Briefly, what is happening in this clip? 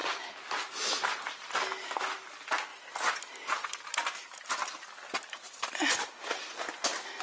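Quick, uneven footsteps crunching and scuffing on a gravelly rock floor, with scrapes close by as the walker squeezes through a narrow, low rock passage in a crouch.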